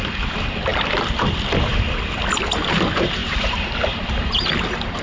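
Small waves lapping and slapping irregularly against the hull of a small fishing boat, over a low steady rumble.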